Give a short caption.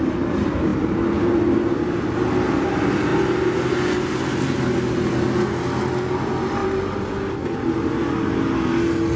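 A pack of vintage-bodied dirt-track race cars running hard around the oval. The engine pitches rise and fall as the cars lap, with no break.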